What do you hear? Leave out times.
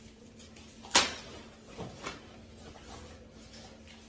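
Packed speaker and its wrapping being handled.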